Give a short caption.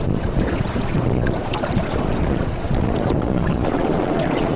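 Steady wind rumble on the microphone mixed with the rush of fast-flowing river water, swelling a little now and then.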